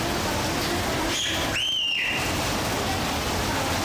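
Steady rain hissing onto wet tiles and puddles. A brief high tone sounds about two seconds in.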